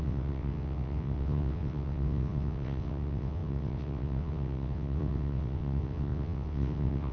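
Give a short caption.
Running noise of a Linimo 100-series HSST maglev car cruising between stations.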